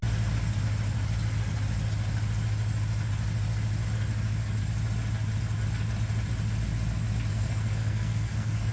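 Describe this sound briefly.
1987 Chevrolet K10 pickup's engine idling steadily, running after its blown head gaskets were replaced.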